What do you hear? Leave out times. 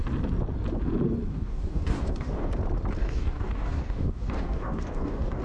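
Mountain bike ridden down a dirt trail, heard from a camera on the rider.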